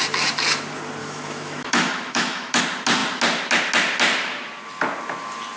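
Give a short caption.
Small hammer striking a wooden board.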